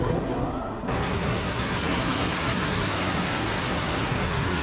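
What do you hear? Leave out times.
Ocean surf breaking and washing through the shallows around the wader, with wind rumbling on the microphone.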